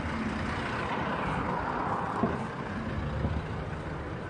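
Steady vehicle rumble in the background, with one sharp click about halfway through.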